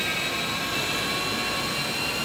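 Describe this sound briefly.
Rotovac rotary extraction head cleaning carpet under suction from a truck-mounted hot water extraction unit: a steady high-pitched whine and hiss of air and water being drawn through the head and hose. The pitch wavers slowly up and down.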